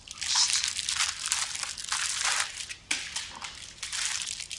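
Crisp pastry crunching and crackling as a tart is cut and broken into, in several runs of about a second each.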